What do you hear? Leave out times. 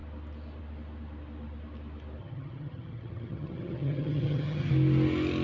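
A motor vehicle goes past.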